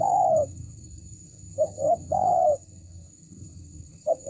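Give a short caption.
Spotted dove cooing.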